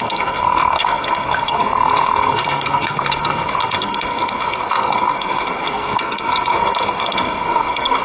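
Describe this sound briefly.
Underwater ambience picked up by a camera in its housing: a steady hiss with irregular sharp clicks and crackles scattered throughout.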